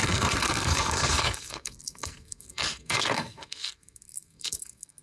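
Zip-top plastic bag crinkling as it is opened for about a second and a half, then a few short jingles of a thin metal necklace chain as it is lifted out.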